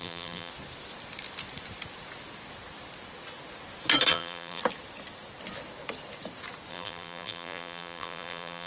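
A wooden spoon knocks against a stainless steel stockpot in a short clatter about three and a half seconds in, with a smaller knock just after, amid faint scattered ticks.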